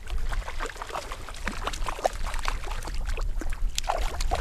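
Irregular splashing of water as a hooked brook trout thrashes at the surface close to a float tube, being played in on a spinning rod.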